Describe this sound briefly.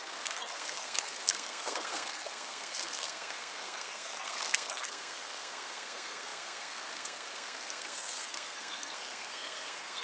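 Shallow, stony river flowing in a steady rush of running water.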